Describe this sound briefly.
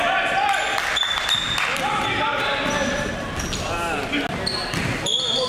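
Game sound of an indoor basketball game: the ball bouncing on the hardwood floor and players' voices, shouts and calls echoing in the gymnasium.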